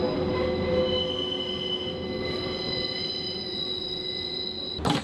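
Wheels of a Class 143 Pacer railbus squealing through a curve: several steady high-pitched tones over the rumble of the carriage, the screech of a rigid four-wheel underframe with no bogies. Near the end the squeal cuts off and a couple of sharp knocks follow.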